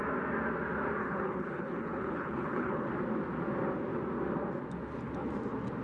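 Jet engine noise from a formation of jets flying overhead: a loud, steady rushing noise with no distinct tones.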